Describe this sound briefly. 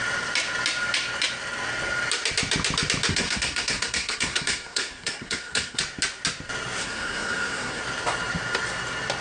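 Commercial planetary stand mixer running with a steady motor whine.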